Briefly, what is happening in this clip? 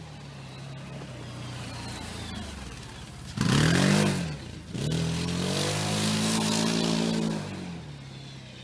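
Can-Am Commander side-by-side's V-twin engine revving up and down as it spins circles on soft, muddy ground.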